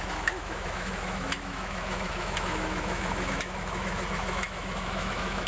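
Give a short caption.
Tractor diesel engine running steadily, driving a shaft-driven water pump, with water gushing from the pump's outlet pipe into a brick tank and channel.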